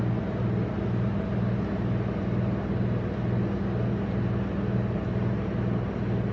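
Steady electrical hum and hiss from a rolled ice cream machine's refrigeration compressor running under the steel cold plate, with a low throb that pulses about twice a second.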